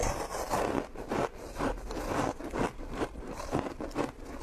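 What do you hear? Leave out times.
Close-miked biting and crunching of compacted shaved ice coated in passion fruit pulp, a dense, continuous run of crisp crunches as it is chewed.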